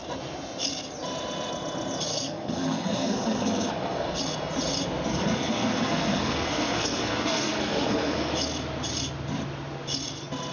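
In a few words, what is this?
robot arm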